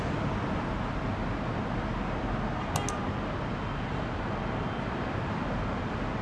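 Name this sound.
jet engine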